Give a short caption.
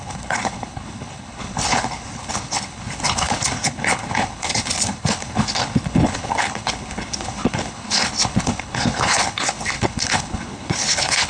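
A bundle of die-cut stickers being handled and sorted by hand: faint rustling and crinkling with many irregular sharp crackles.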